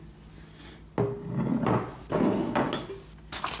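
A heavy glass candle jar with a metal lid being set down on a wooden table among other glass jars: a knock about a second in, a louder clink just after, then a few lighter clicks and some handling noise.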